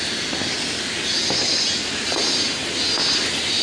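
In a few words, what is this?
footsteps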